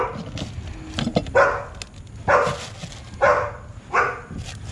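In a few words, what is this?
dog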